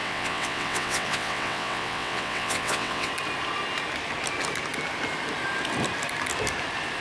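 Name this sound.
model train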